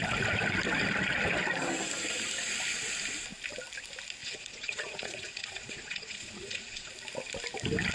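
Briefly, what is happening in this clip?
Scuba diver breathing through a regulator underwater.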